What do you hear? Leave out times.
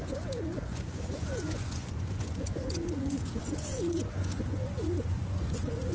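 A flock of feral pigeons cooing, many rolling coos overlapping one after another, with light clicks scattered through.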